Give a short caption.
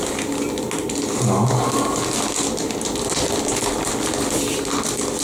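Clear plastic bags around model-kit sprues crinkling and crackling as they are handled, a steady run of small clicks.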